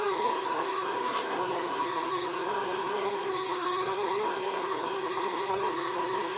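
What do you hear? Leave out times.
A South Bend lathe's drive runs with a steady mechanical hum made of several tones.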